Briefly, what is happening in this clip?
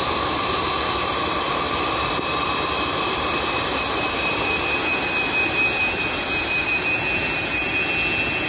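Antonov An-124 freighter taxiing, its four D-18T turbofan engines running at taxi power: a loud, steady jet rush with high whines over it.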